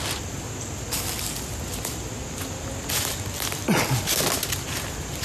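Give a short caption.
Black plastic trash bags stuffed with dry leaves crinkling and rustling as they are handled and shifted into place, with footsteps in dry leaf litter.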